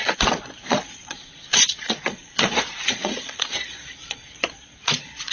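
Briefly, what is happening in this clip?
Chopping.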